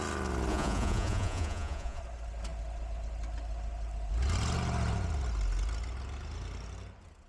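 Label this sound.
car engine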